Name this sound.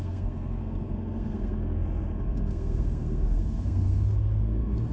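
car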